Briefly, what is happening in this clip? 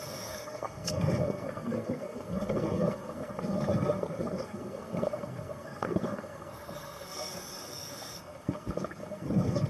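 Scuba diver breathing through a regulator underwater.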